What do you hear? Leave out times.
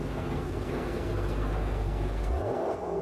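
The Ferrari-built 3.8-litre twin-turbo V8 of a 2020 Maserati Quattroporte GTS, heard at the exhaust, running with a deep steady rumble.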